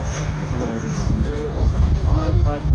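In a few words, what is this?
ducted fan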